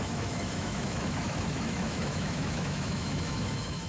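Steady mechanical drone with a hiss over it, the background noise inside a cargo aircraft's hold, holding an even level without starts or stops.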